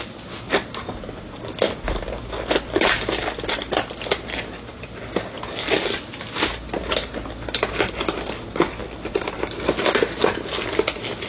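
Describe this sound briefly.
Plastic wrapping on trading card packs and boxes crinkling and tearing, mixed with cardboard rustles and taps from a card box being opened. The sound comes in irregular handling noises, with a few sharper clicks.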